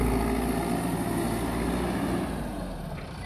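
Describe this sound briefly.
Mahindra SX90 backhoe loader's diesel engine working under load as the front bucket pushes soil. Its note rises and falls repeatedly as the operator revs and eases off. At times a reversing alarm beeps over it.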